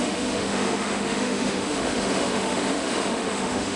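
Bench grinder running steadily with its wire wheel scouring the metal end of an umbrella pole pressed against it, cleaning the broken joint.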